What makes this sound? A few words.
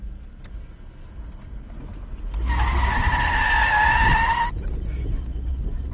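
car tyres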